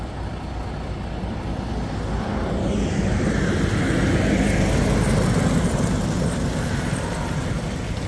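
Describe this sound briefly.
Steady rumble of a vehicle driving on a snow-covered highway.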